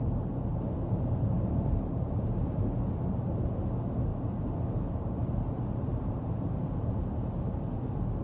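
Steady low road and engine noise inside the cabin of a car being driven.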